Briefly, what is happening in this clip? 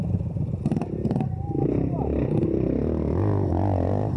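Several small dirt-bike engines running in low gear, their pitches rising and falling against one another as the bikes work down a steep slope.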